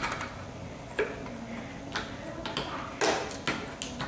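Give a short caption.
Irregular clicks and knocks of a plastic LEGO tank being handled on a wooden tabletop while rubber treads are fitted around its wheels.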